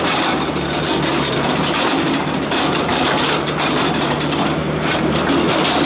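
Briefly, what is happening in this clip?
Indian Railways ALCo diesel locomotive chugging as it approaches hauling a passenger train, its engine a steady low throb.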